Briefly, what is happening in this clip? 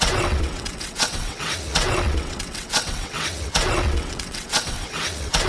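Cinematic trailer percussion.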